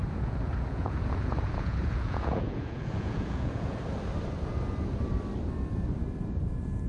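Wind buffeting the microphone, with the faint high whine of a distant aircraft engine coming in about halfway through and slowly falling in pitch.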